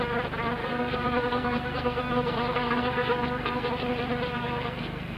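A faint, steady buzz held on one pitch, with slight breaks, stopping about four and a half seconds in.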